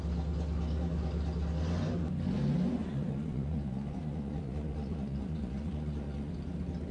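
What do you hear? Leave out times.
Chevrolet 327 small-block V8 running steadily on an engine dyno at a low speed during warm-up and carburetor tuning.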